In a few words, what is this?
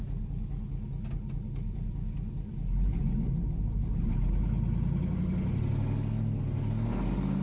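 truck engine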